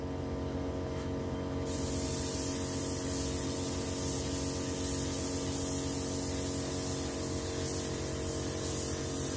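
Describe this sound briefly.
Steady hiss of a gravity-feed compressed-air spray gun spraying paint.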